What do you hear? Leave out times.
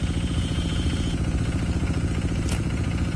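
Small engine running steadily with a fast, even putter.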